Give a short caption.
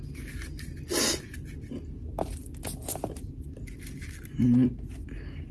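Close-up mouth and hand noises of someone chewing a herbal pill and handling its small shell.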